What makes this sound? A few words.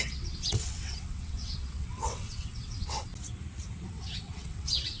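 hand strikes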